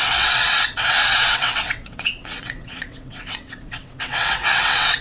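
Baby cockatiel chick making harsh, raspy food-begging calls while being hand-fed, in long repeated stretches. The calls pause for about two seconds near the middle and then start again.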